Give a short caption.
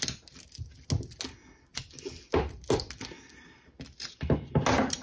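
Serrated knife cutting a raw onion on a wooden cutting board: irregular crisp crunches and knife strokes against the wood, coming in short clusters with pauses between.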